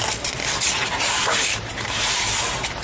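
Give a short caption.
Paper handling: the matte pages of an album photo book turned by hand, with repeated soft rustles, swishes and small taps as each page goes over.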